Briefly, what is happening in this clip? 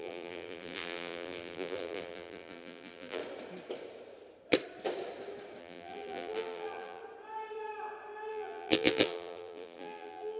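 Paintball marker fire.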